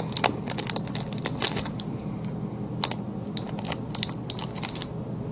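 Person chewing a soft Chewy chocolate-chip-and-marshmallow granola bar close to the microphone, with irregular small clicks and crackles from the mouth and the foil wrapper in his hands, over a low steady hum.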